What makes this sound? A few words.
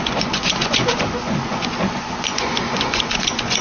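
lock picking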